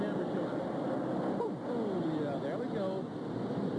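Steady drone of NASCAR Winston Cup V8 stock-car engines running laps at speed, with a TV commentator's voice over it.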